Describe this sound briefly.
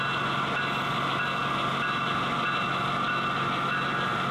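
Recorded diesel-locomotive engine sound from an HO-scale SD70M-2 model's onboard sound speaker, a steady hum as the locomotive shunts cars at low speed, with a thin high tone that comes and goes.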